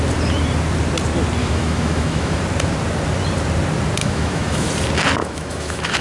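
Footsteps on a dirt and gravel cricket run-up coming closer near the end, with a sharp knock that rings briefly about five seconds in and a smaller knock soon after, over a steady low background.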